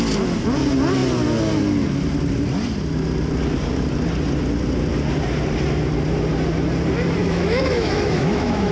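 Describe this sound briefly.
A group of motorcycles riding together, their engines revving up and down through the gears, heard from one rider's bike.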